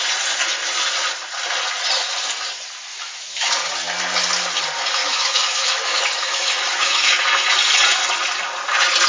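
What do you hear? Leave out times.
Milk pouring from a steel milk can into a stainless-steel bulk milk cooler tank, a splashing, rushing stream.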